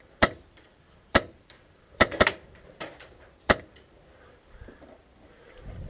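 Airsoft rifle with a PolarStar Jack HPA engine firing single shots: about six sharp cracks over four and a half seconds, unevenly spaced, two close together about two seconds in.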